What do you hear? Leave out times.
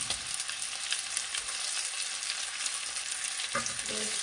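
Sous vide cooked chicken breasts sizzling and crackling in hot fat in a stainless steel frying pan as they are seared for a crust.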